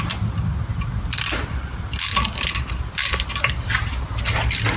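Socket ratchet clicking in short, irregular bursts as grease-caked 10 mm bolts are undone from the back of a swivel hub housing.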